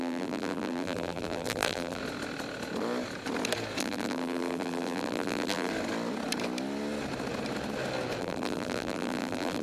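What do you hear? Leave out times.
Two-stroke single-cylinder engine of a KTM 300 XC dirt bike on the trail, revving up and down repeatedly as the rider works the throttle, with scattered sharp knocks throughout.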